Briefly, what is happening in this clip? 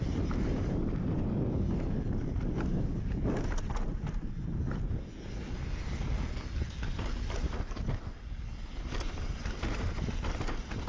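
Mountain bike descending a dusty dirt trail at speed: knobby tyres rolling and crunching over loose dirt and rocks, with the bike rattling over bumps and a steady rushing rumble underneath.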